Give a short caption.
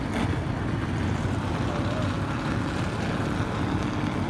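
A field of NASCAR Cup Series stock cars' pushrod V8 engines running together just after being fired up: a steady, deep, loud rumble.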